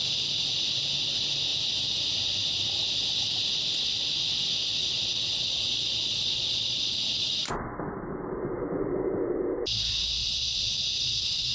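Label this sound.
compound bow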